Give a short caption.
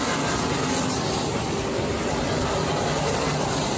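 Dirt-track limited modified race cars' V8 engines running hard in a pack.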